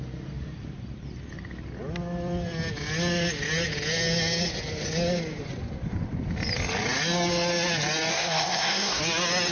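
Racing quad (ATV) engine revving hard, its pitch surging up and down with the throttle in several bursts, then louder and held high from about seven seconds in.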